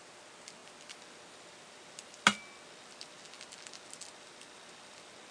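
A flat brush pouncing paint onto a glass wine glass, making faint scattered ticks. About two seconds in there is one sharp tap on the glass that rings briefly.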